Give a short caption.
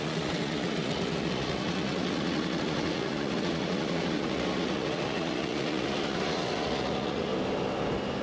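Scooter engine running at road speed, heard from on board.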